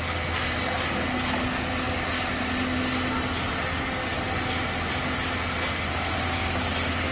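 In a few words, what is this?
excavator engine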